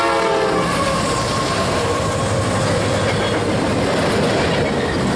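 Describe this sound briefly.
A CSX freight train's multi-note locomotive horn sounds as the lead units pass.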